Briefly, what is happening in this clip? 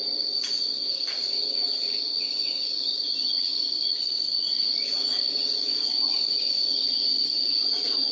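Insects trilling in one steady, unbroken high-pitched drone.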